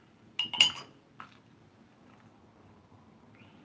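A ceramic mug set down on a hard surface: two quick clinks about half a second in, the second the loudest and briefly ringing, then a lighter knock.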